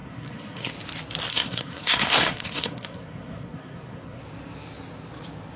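Foil wrapper of a baseball card pack being torn open and crinkled, starting about a second in and loudest just after two seconds, done by about three seconds. A few faint ticks of the cards being handled follow.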